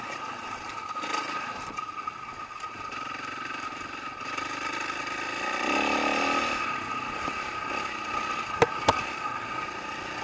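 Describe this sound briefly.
Dirt bike engine running while riding a trail, its pitch rising and falling with the throttle.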